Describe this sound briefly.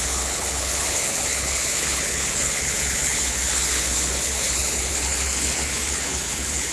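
Heavily loaded diesel trucks grinding slowly uphill, a steady low engine rumble under an even road-noise hiss.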